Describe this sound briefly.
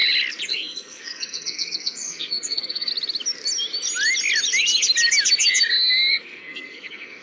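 Several birds chirping and singing together: fast rattling trills, short swooping whistles and repeated chirps, over a faint low hiss.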